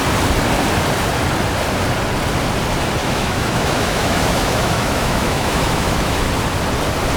Henrietta St, Whitby, UK - incoming tide ...
incoming tide ... lavalier mics on T bar on 3m fishing landing net pole over granite breakwater rocks ...
England, United Kingdom